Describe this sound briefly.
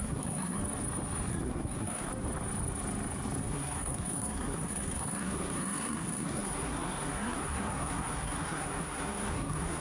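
Helicopter hovering low overhead: steady, loud rotor and engine noise with a thin high whine above it.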